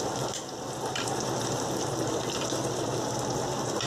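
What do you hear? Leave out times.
Eggs frying in oil in a pan, a steady sizzle, as tomato sauce is spooned around the edges. A few sharp light clicks of the spoon tapping through it.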